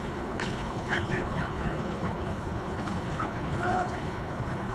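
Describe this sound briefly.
Cricket bat striking the ball.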